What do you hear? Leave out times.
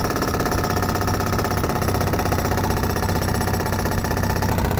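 Compressed-air hammer breaking rock, a loud rapid steady hammering, with an engine running underneath.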